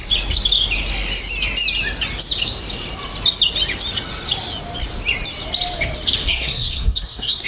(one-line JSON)
{"title": "Férange, Ébersviller, France - Early Birds", "date": "2012-04-28 09:11:00", "description": "Birds in the morning", "latitude": "49.29", "longitude": "6.40", "altitude": "239", "timezone": "Europe/Paris"}